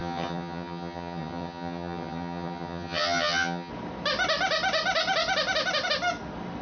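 Squeaker inside a plush dog toy squeezed by hand: a short run of squeaks about three seconds in, then a rapid string of squeaks, about eight a second, for about two seconds.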